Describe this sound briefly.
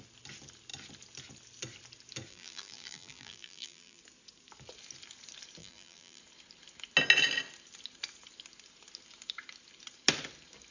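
An egg frying in a nonstick skillet, a faint sizzle with scattered clicks and knocks of utensils and seasoning shakers.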